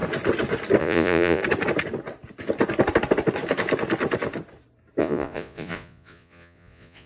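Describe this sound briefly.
Cut bell peppers, onions and mushrooms shaken hard in a covered bowl.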